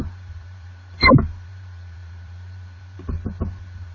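A steady low hum with two short, sharp knocks, one at the start and one just over a second in, then a quick run of fainter ticks near the end.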